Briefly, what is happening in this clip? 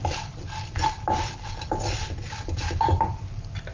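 Wooden spatula stirring and tossing raw banana cubes frying in a nonstick pan, as the cubes turn crisp.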